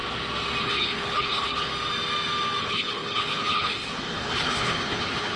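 Large sawmill band saw running and ripping lengthwise through a hardwood log: a loud, steady whine over a constant hum.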